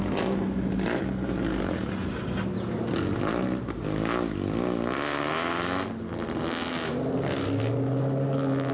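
Lowered cars driving out one after another at low speed, engines and exhausts blipping and revving up and down; a Lexus SC430 rolls past close about four seconds in, and an engine note climbs strongly near the end as a car accelerates away.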